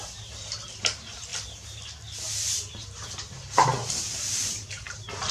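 Hands washing chopped vegetables in water in a metal pot: splashing and swishing, with a few sharp knocks against the pot, the loudest about three and a half seconds in.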